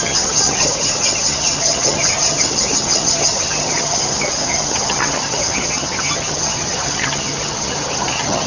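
High-pitched insect chirping, pulsing about four times a second, then settling into a steady trill about three and a half seconds in.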